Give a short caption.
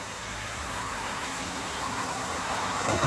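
Sea surf washing against a rocky shoreline: a steady rushing noise.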